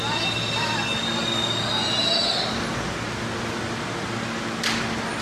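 R160A subway train braking to a stop at the platform: a high steady wheel squeal that fades out about halfway, and a low motor hum that cuts off shortly after. A brief sharp sound comes near the end, as the train stands and its doors open.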